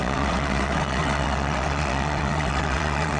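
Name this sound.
combine harvester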